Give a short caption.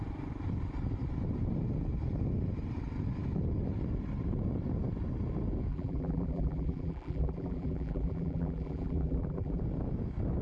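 Dirt bike engine running steadily under load on a climb up a loose gravel trail.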